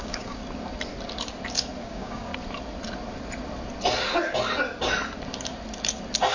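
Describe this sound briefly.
Close-miked wet chewing with small sticky clicks, and wet squelching as fingers pull apart sauce-covered sea snails.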